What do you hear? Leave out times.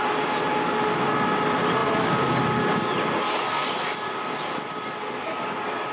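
SRT CDA5B1 diesel-electric locomotive, built by CRRC Qishuyan, running along the station track: engine rumble and wheel noise under a steady whine.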